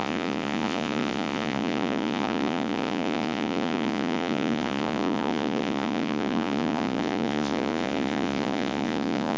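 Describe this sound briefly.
Heritage passenger train passing close by, coach wheels clattering over the rail joints, with the rear Class 73 electro-diesel locomotive going past on its diesel engine. The sound is loud and steady.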